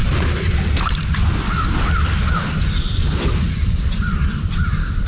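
A bird calling faintly in short repeated notes, one run of three about one and a half seconds in and another run of several near the end, over a steady low rumble.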